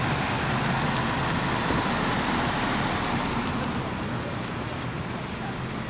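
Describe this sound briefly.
Road traffic: a car passing close by on the street.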